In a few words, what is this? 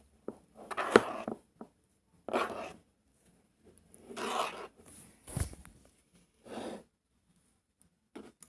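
slime stirring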